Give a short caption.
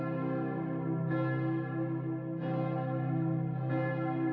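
Several church bells ringing together in a full peal.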